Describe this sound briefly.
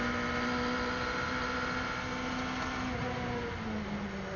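Race car engine heard from the open cockpit at speed, holding a strong steady note that climbs slowly.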